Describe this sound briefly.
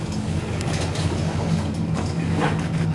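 A steady low hum, with a few faint brushing sounds from hands working painter's tape on a freshly tiled shelf.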